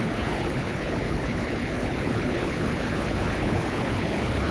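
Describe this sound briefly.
The River Usk in spate: fast, high floodwater rushing past the stone bridge piers, a steady rushing noise.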